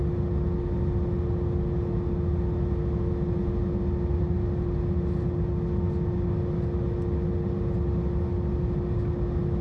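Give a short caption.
Steady in-flight cabin noise of an Airbus A320 airliner: engine and airflow drone with a low rumble under a steady humming tone, unchanging throughout.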